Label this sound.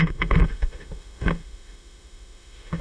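water splashing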